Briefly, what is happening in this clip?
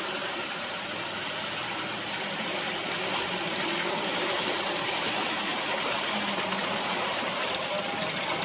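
Engine of an old Land Rover Series off-roader running steadily at low speed as it crawls through a muddy stream.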